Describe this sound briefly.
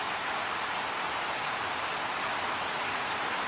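Heavy rain falling steadily, an even hiss with no let-up, picked up by a Ring security camera's microphone.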